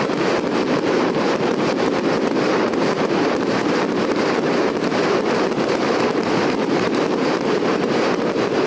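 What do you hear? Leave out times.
Fireworks display.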